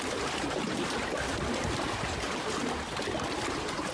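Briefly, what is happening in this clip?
Small waves lapping and splashing against a wooden jetty's pilings, with wind buffeting the microphone in irregular low rumbles.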